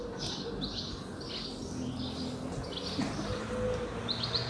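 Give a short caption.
Small birds chirping repeatedly in short high bursts.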